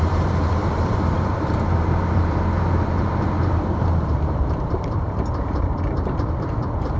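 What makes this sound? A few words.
vehicle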